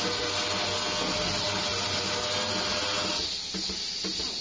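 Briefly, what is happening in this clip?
Lely A4 milking robot running while it milks a cow.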